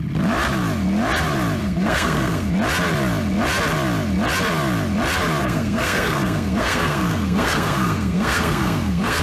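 Ducati Panigale V4R's 998cc 90-degree desmodromic V4, breathing through an aftermarket twin-outlet exhaust, idles for about a second and is then revved in quick repeated throttle blips, the pitch dropping and climbing about one and a half times a second.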